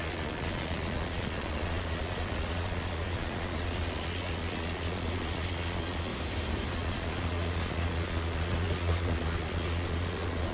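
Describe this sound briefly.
Model Santa Fe diesel locomotive running toward the camera, with a diesel horn sounding.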